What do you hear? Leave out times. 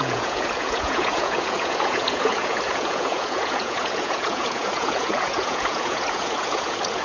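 Shallow stream running over a stony bed: a steady rush of flowing water.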